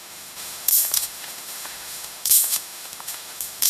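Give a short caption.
Dry sticks of a small wood fire cracking and popping.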